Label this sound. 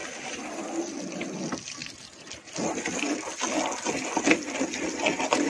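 garden hose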